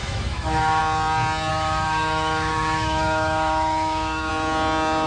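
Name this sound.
horn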